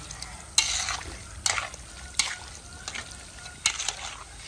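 Metal spoon and chopsticks stirring syrup-coated pomelo pith pieces in an aluminium pot. There is a wet, sticky squishing and a series of irregular clinks and scrapes against the pot.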